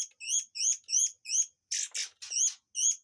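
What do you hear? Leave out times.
Caged 'air mancur' (murai air) songbird singing loud, high-pitched phrases with short pauses between them, some harsh and some with lower falling notes.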